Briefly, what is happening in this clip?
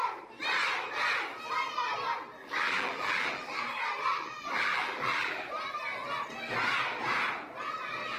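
A roomful of young children shouting and cheering together, their voices rising and falling in repeated bursts.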